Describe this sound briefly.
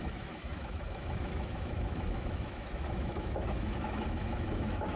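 Backhoe loader's diesel engine idling steadily, with a few short metallic knocks.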